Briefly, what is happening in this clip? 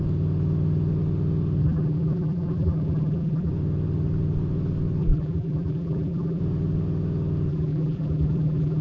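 Aprilia Tuono V4 1100 Factory's 65-degree V4 engine running at a steady, even pitch.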